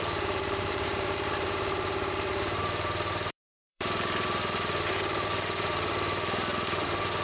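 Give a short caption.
A small forestry machine's engine runs steadily, its note wavering slightly as the crane works.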